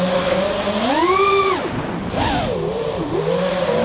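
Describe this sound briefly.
Small drone's electric motors and propellers, heard from its onboard camera: a low hum while it sits on the ground.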